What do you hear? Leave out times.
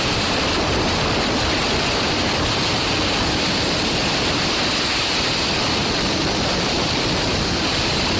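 Motorcycle engine heard from an onboard camera.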